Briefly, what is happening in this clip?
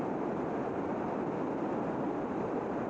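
Steady rushing of river water spilling over a low dam and churning in the current below it.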